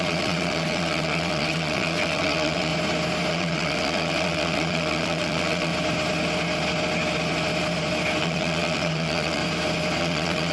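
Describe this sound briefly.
Cessna 172SP's four-cylinder Lycoming engine and propeller droning steadily in flight, heard inside the cabin.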